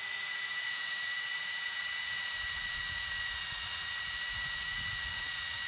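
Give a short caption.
Cordless drill boring into an aluminium automatic-transmission valve body through a shift kit's drill guide.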